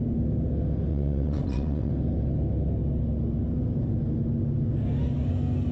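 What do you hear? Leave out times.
Tow truck's engine running, a steady low rumble.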